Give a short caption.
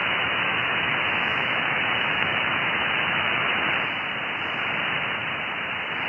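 Icom IC-7610 transceiver's receiver hiss on 20 meters in upper sideband, with the band noise cut off sharply at about 3 kHz by the radio's filter. The operator is listening after a CQ call and no station answers.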